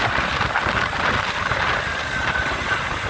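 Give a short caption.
ATV engine running steadily while riding along a paved road, heard from aboard the vehicle.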